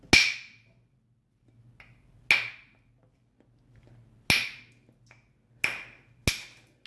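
Copper-headed billet (copper bopper) striking the edge of a Flint Ridge flint preform in percussion flaking: five sharp clicking strikes with a brief ring, spaced a second or two apart, the last two close together. The blows are knocking flakes off to remove a crystal pocket from the stone.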